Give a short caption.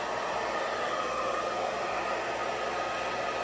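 Hand-held hair dryer running steadily on high, blowing air across wet poured acrylic paint on a canvas, its tone shifting slightly now and then.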